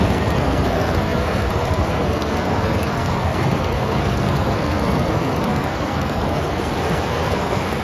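Steady rolling rumble and hiss of a long O gauge model freight train, its loaded coal hopper cars running past close by on the track.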